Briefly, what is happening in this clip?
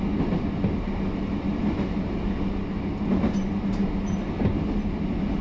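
Kyoto Tango Railway diesel railcar running along the line, a steady engine hum over the rumble of the train.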